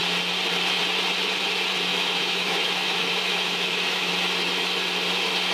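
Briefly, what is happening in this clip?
Nutribullet personal blender running at full speed, blending pancake batter of oats, egg whites, banana and frozen berries.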